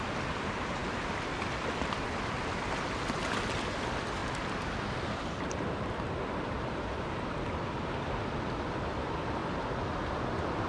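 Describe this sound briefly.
Fast, shallow mountain stream rushing over rocks in riffles: a steady wash of moving water.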